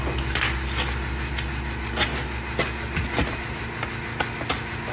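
Scattered knocks and clunks from a car wheel and tyre being handled during a tyre change, a short loud burst at the very start and several sharper knocks after it, over a low steady hum.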